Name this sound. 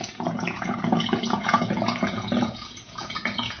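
pouring water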